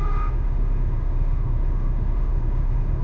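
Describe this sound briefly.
Truck engine running steadily.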